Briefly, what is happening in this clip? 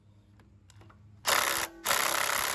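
DeWalt 12-volt cordless driver running in short bursts as it backs bolts out of a pressure washer pump.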